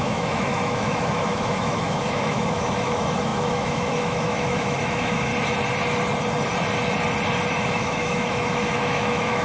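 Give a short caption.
Air blower running steadily with a constant whine, forcing air into a charcoal forge built from a gas grill, along with the rush of the air-fed fire. The air flow is way too much, even with the gate open.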